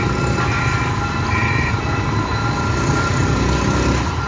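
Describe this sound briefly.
Level-crossing warning alarm sounding steadily while the crossing barriers lower, over a low rumble of street traffic.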